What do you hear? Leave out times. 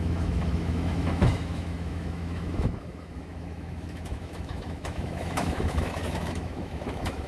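Car baler's hydraulic power unit running under load as it crushes a car body.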